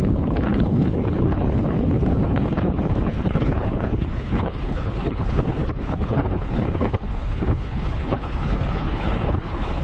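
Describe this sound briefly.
Loud, steady wind buffeting the microphone of a camera on a road bike descending at close to 60 km/h, a constant low rush with rapid flutter.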